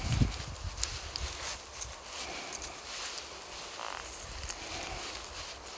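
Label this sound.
microphone noise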